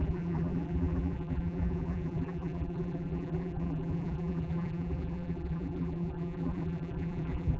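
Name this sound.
boat engine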